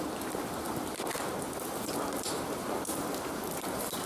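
Footsteps over wet, muddy ground littered with debris, with scattered sharp crackles and snaps, the loudest a quick pair about a second in, over a steady hiss.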